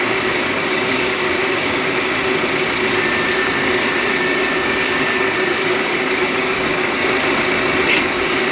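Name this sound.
train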